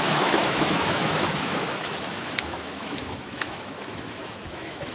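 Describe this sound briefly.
Sea surf and wind on the microphone.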